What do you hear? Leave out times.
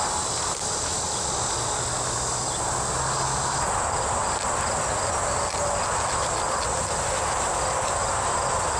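Steady high-pitched insect chorus in the grass.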